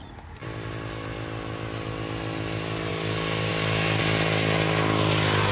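A pickup truck's engine approaching along the road, starting abruptly about half a second in and growing steadily louder, loudest as it passes close by near the end.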